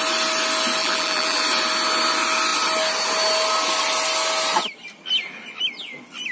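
Electric paint spray machine running with a steady motor whine and the hiss of spray, cutting off suddenly about four and a half seconds in. After it, a bird gives several quick, falling chirps.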